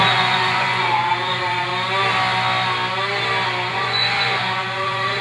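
Chainsaw running faintly, its engine holding a high whining note near G that wavers up and down.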